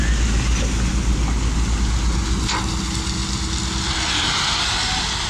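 Tipper truck's diesel engine running low and steady while its raised body tips crushed stone out onto the road bed. A rushing hiss of sliding gravel swells about four seconds in, with a sharp knock near the start and another about three seconds in.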